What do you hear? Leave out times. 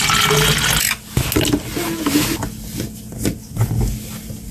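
Water pouring into a plastic squeeze bottle, its pitch rising as the bottle fills. A few short clicks and knocks of the cap being handled follow.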